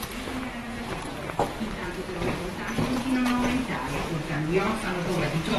Ascolto il tuo cuore, città. I listen to your heart, city. Several chapters **SCROLL DOWN FOR ALL RECORDINGS** - It’s five o’clock with bells on Monday in the time of COVID19
"It’s five o’clock with bells on Monday in the time of COVID19" Soundwalk
Chapter XXXV of Ascolto il tuo cuore, città. I listen to your heart, city
Monday April 6th 2020. San Salvario district Turin, walking to Corso Vittorio Emanuele II and back, twentyseven days after emergency disposition due to the epidemic of COVID19.
Start at 4:50 p.m. end at 5:10p.m. duration of recording 19'10''
The entire path is associated with a synchronized GPS track recorded in the (kmz, kml, gpx) files downloadable here:
Piemonte, Italia, April 2020